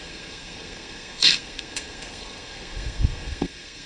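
Hand tools working on plastic guitar binding at a wooden bench: a single sharp click about one and a half seconds in, a couple of faint ticks, then a short spell of low knocking and handling near the end.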